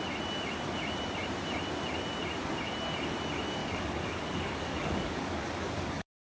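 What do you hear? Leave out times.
Rushing floodwater, a loud steady roar of noise.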